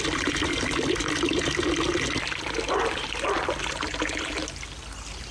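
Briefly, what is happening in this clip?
Water pouring and trickling.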